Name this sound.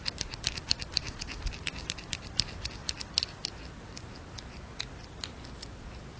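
cosmetic container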